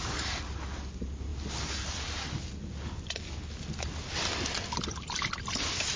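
Rustling and handling of ice-fishing gear and clothing, with a sharp click about three seconds in and more small knocks a little later, over a low steady rumble.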